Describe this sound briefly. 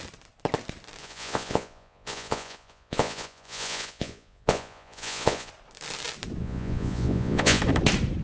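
Consumer firework batteries firing a fast, irregular run of bangs and crackling bursts.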